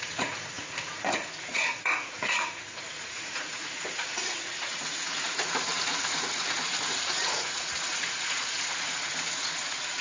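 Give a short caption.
Sliced onions and green chillies frying in hot ghee and oil in a metal kadai, sizzling, while a metal ladle stirs them and clinks and scrapes against the pan.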